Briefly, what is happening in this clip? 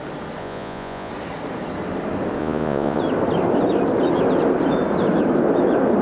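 Distant jet engine noise from an Airbus A330 airliner on the runway.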